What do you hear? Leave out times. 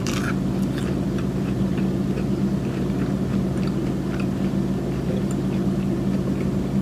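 A person chewing and biting French fries.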